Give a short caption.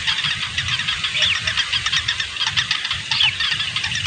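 Bittern nestlings begging: a dense, fast stream of short high-pitched chirps over a steady low hum.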